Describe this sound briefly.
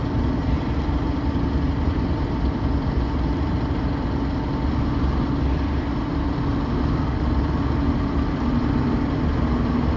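Fire truck's diesel engine running.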